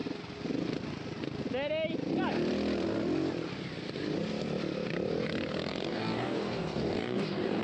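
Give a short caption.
Trials motorcycle engine blipped and revved again and again.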